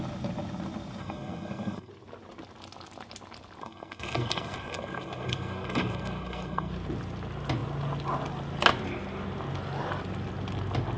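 Thick bamboo-shoot gravy bubbling at a simmer in a pan while a wooden spatula stirs it, with small wet clicks and scrapes and one sharp tap of the spatula on the pan about eight and a half seconds in. The stirring and bubbling start about four seconds in, after a quiet stretch.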